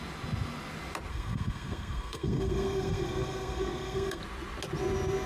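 Electric fuel pump switched on and off at a console toggle switch: two switch clicks, then the pump runs with a steady whine for about two seconds, stops with a click, and whines again for about a second before another click cuts it off.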